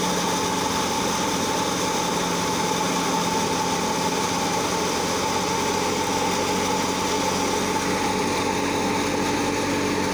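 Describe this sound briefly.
Wheat thresher running steadily while threshing, a constant mechanical drone with a steady high whine from its spinning drum and fan.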